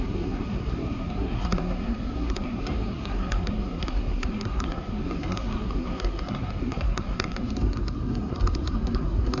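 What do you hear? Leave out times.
Steady rumble of engines and airflow inside an Airbus A320neo's cabin, with a few steady hum tones.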